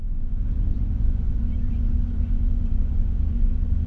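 Honda CRX engine idling steadily, a constant low hum.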